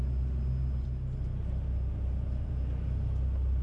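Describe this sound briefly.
Sportfishing boat's engines droning steadily while underway, heard from inside the cabin as a low, even rumble.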